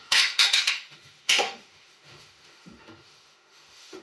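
Hard clatter of a spirit level and tools knocking against porcelain wall tiles: a quick run of knocks in the first second, then one more about one and a half seconds in.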